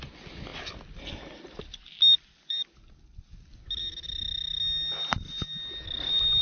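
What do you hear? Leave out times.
Handheld metal-detecting pinpointer probe sounding in a dig hole over a buried brass buckle.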